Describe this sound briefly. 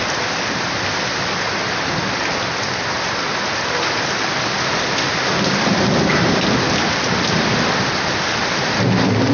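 Steady moderate rain with rolling thunder.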